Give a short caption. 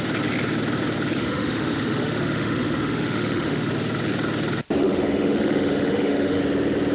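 Fire engines' motors running steadily at the fireground, driving the pumps that feed the hose lines.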